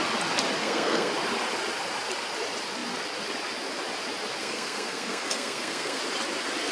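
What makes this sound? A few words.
ambient noise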